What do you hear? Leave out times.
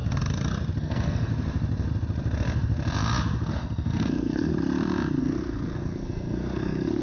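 ATV engine revving up and down under load while churning through mud.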